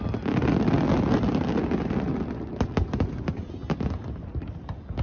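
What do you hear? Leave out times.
Aerial fireworks shells bursting.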